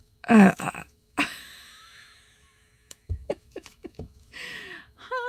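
A woman's wordless vocal sounds: a short exclamation with a falling pitch about half a second in, a long breathy exhale, then a high, wavering hum near the end. In between come a few light clicks and taps as small resin pieces are handled on the table.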